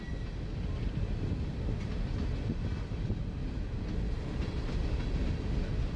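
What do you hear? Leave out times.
Freight cars of a CSX coal train rolling past at speed: a steady, unbroken rumble of steel wheels on the rails.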